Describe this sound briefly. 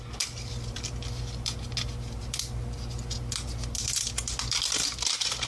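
Plastic wrapper crinkling and tearing as it is peeled off a toy surprise ball by hand.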